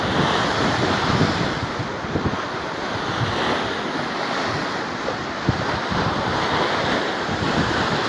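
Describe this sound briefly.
Rough, stormy sea: waves breaking and washing against a stone seawall in a continuous surf, rising and falling as each wave comes in. Wind buffets the microphone throughout.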